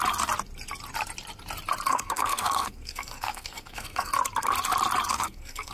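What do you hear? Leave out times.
Coloured liquid pouring and dripping from small plastic bottles into the cups of a metal muffin tin. It comes as a run of separate pours, one after another, each stopping with a sudden cut.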